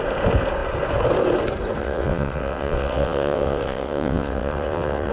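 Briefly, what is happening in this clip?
Motor scooter on the move, its small engine running under steady wind and road noise.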